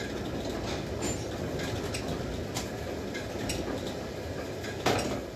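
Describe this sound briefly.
Wind-driven corn windmill grinding grain: the millstones and gearing run with a steady rumble and a constant fine clatter.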